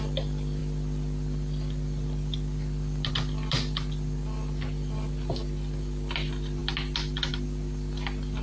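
Small, irregular clicks and taps of a screwdriver and fingers on a laptop motherboard and its metal heatsink-and-fan assembly. The sharpest click comes about three and a half seconds in, and a quick run of clicks comes near the end.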